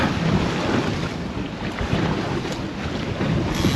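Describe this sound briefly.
Wind buffeting the microphone over choppy sea, with water slapping against a small boat.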